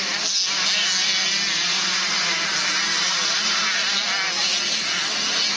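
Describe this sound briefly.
Several motocross bikes racing, their engines overlapping and rising and falling in pitch as the riders rev through the dirt-track section.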